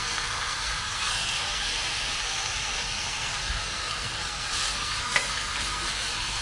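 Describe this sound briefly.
Water running from a kitchen tap into a sink as the sink is rinsed clean.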